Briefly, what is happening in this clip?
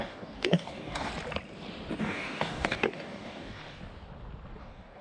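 Water sloshing and splashing against a small boat.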